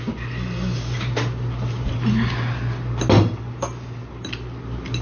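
A few scattered clicks and knocks of objects being handled, the loudest a single knock about three seconds in, over a steady low hum.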